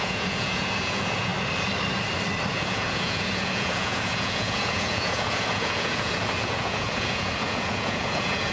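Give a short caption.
Florida East Coast Railway intermodal freight cars (double-stack container cars and trailer flatcars) rolling steadily past: continuous noise of steel wheels on rail with clickety-clack over the joints and a faint, high wheel squeal coming and going.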